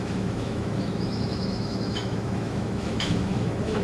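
Room tone in a small room during a pause in speech: a steady low electrical hum, a faint high-pitched tone lasting about a second starting a second in, and a faint click after about three seconds.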